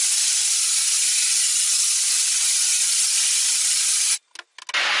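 Water from a hose spray nozzle hissing against a screen-printing screen in a washout sink, washing the unexposed emulsion out of the burned image. The spray stops about four seconds in, a few faint clicks follow, and it starts again half a second later.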